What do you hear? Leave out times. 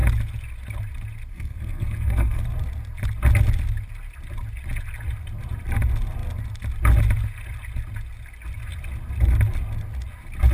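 Single scull being rowed at a steady pace.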